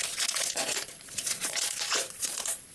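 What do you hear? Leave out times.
Masking tape and paper masking being peeled off a freshly spray-painted plastic model ship hull: crackly tearing and crinkling in irregular spurts.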